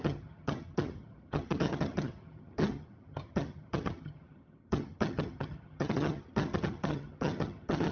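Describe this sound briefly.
Aerial firework shells bursting.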